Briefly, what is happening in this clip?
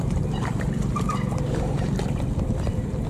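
A recorded bird-lure call playing from a loudspeaker: a fast, steady, low pulsing.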